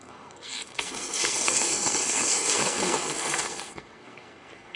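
A person slurping a mouthful of bacon cream pasta noodles in one long, loud, hissing slurp of about three seconds, starting about a second in.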